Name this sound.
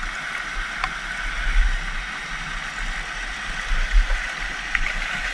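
fish splash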